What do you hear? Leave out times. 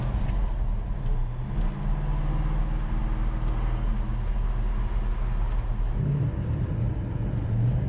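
1970 Plymouth Road Runner's 383 big-block V8 running under way, heard from inside the cabin.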